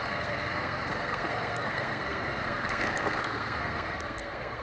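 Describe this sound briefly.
Motorcycle engine running along a rough dirt track, with scattered knocks and rattles from the bumps.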